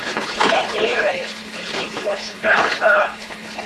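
Indistinct, high-pitched voices talking in a room, in two short stretches, over a steady faint hum.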